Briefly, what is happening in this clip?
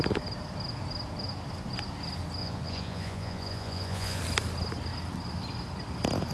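An insect chirping a faint, high, rapidly pulsing trill that keeps going with a couple of short breaks. It is joined by occasional soft rustles and clicks.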